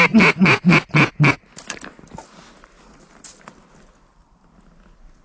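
A rapid series of about six loud mallard-style quacks, about four a second, stopping about one and a half seconds in.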